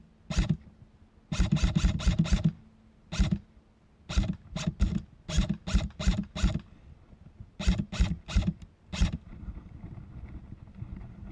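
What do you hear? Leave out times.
Lancer Tactical M4-style airsoft electric gun firing.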